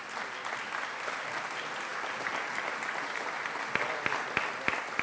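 Audience applauding: many hands clapping together, with a few sharper single claps standing out in the second half.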